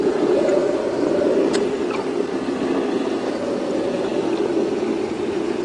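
Steady, muffled underwater rushing noise heard through a submerged camera, with one sharp click a little under two seconds in and a few fainter ticks.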